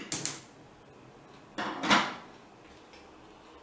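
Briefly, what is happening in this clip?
Kitchen handling noises: a pan knocked about on a gas stove and a knife cutting a leek on a plastic cutting board, heard as separate sharp clacks and knocks at uneven spacing.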